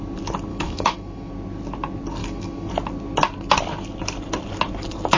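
A fork mashing butter, garlic puree and parsley together, with a few sharp clinks of the fork against the dish.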